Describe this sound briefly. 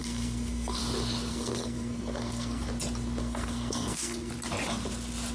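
Utensils clinking and scraping against a dish during eating, with scattered short sharp clicks over a steady low hum.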